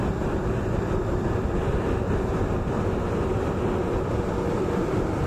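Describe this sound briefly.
Steady drone of a heavy vehicle running, with a faintly wavering pitch over a constant rumble and road noise.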